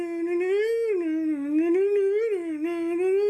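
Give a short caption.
One voice humming a wandering tune in an unbroken line, the pitch gliding up and down.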